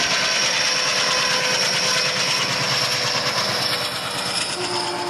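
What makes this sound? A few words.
diesel train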